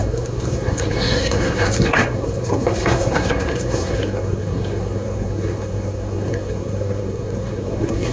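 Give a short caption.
A faint steady hum with a few light clicks and taps as multimeter test leads are picked up, handled and laid down on the workbench.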